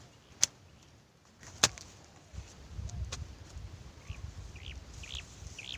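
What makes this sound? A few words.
digging stick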